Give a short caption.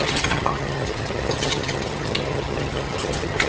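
Plastic packaging of pre-cooked mussels crinkling and rustling as it is handled and opened, in irregular clicks and crackles, over a steady background hiss.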